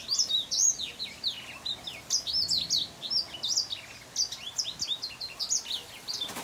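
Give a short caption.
Small yellow caged songbird singing.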